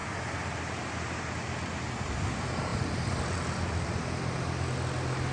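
Road traffic noise: a steady hiss with a low engine hum that grows louder toward the end.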